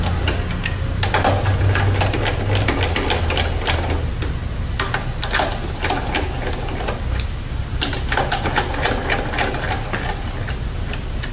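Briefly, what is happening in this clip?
Hand ratchet clicking in several short runs of quick ticks as the bolts of an automatic transmission valve body are snugged down.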